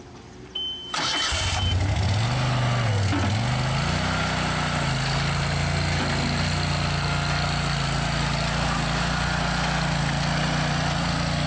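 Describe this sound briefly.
A mini skid steer's Kohler Command Pro 27 hp V-twin gas engine starting on its electric starter after a brief high beep.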